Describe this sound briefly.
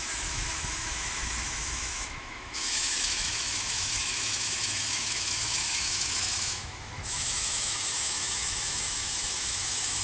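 A homemade dishwashing machine running, with small DC motors spinning sponge scrubbers against steel plates and water running over them, making a steady hissing, rubbing wash noise with a low rumble beneath.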